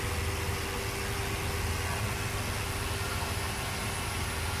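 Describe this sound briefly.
An engine runs steadily under a low rumble.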